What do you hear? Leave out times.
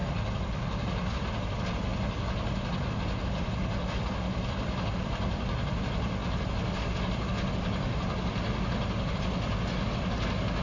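Old combine harvester running while it harvests grain: the engine and threshing machinery make a steady mechanical noise that grows a little louder as the machine draws close.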